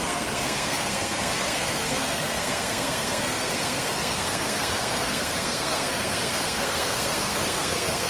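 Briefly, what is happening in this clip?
Waterfall rushing with a steady, unbroken roar of falling water.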